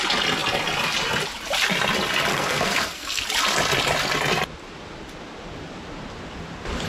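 A thin spout of spring water pours from a rock opening and splashes onto cupped hands and a stone basin, its sound swelling and dipping as the hands move in the stream. About four and a half seconds in it cuts off abruptly to a faint steady hiss.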